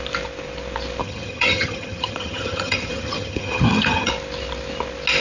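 Mostly near silence, broken by a few sharp clinks of a metal fork against a ceramic bowl as noodles are stirred and lifted, the loudest near the end. A brief low mouth sound about four seconds in.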